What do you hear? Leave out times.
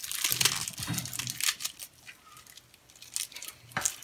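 Kitchen knife slicing freehand through crisp pak choi leaves and stems held in the hand.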